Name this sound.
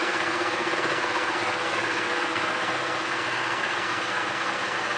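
motorcycle engine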